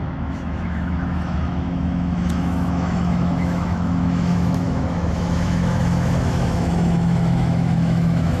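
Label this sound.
motorboat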